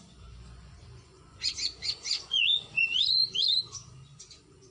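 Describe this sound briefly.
Oriental magpie-robin singing.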